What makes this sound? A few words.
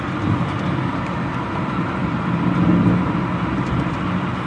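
rain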